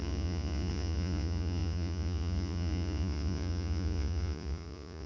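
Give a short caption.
ATV engine running while riding, its revs repeatedly rising and falling as the throttle opens and closes.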